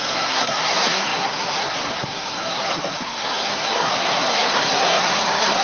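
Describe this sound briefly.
Ocean surf washing in and out, blended with a steady brown-noise hiss. The waves swell and ease.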